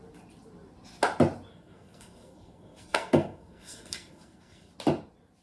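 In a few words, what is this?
knock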